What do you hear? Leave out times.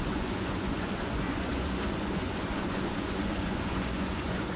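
Small cascade of water spilling over rocks into a shallow stream channel, a steady rushing splash.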